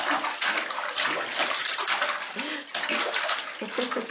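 A baby slapping bath water with its hands in a plastic infant bath tub: a quick, irregular run of splashes.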